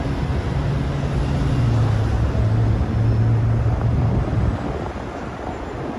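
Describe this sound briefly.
Steady low engine hum and road noise from running vehicles.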